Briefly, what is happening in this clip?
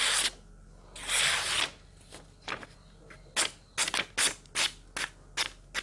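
Folding knife's 420 stainless steel blade slicing a sheet of paper in a sharpness test.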